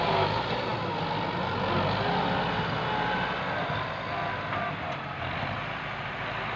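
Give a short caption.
Kubota tractor's diesel engine working hard as the tractor pushes brush with its front blade, the pitch rising and falling as the revs change under load.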